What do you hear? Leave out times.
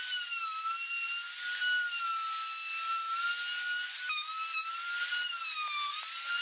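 Trim router with a bearing-guided roundover bit, a high whine, routing the edge of a pine board.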